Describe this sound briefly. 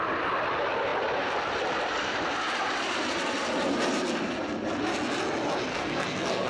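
Jet noise from a formation of KAI T-50B Golden Eagle jets flying overhead in an aerobatic display.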